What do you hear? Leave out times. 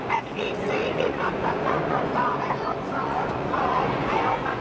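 Crowd hubbub in a large, echoing exhibition hall: a steady wash of noise with indistinct voices breaking through.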